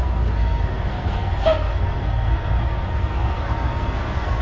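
Slow-moving parade vehicles, a heavy water-tank truck and a classic car, running with a steady low engine rumble.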